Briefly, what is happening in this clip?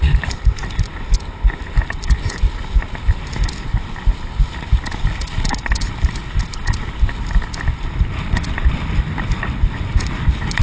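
Mountain bike riding a dirt trail, heard through a chest-mounted GoPro in its housing.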